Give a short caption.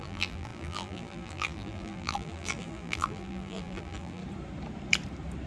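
A person chewing and eating tteokbokki rice cakes with chopsticks: soft mouth and chewing sounds with irregular sharp little clicks scattered through, over a steady low hum.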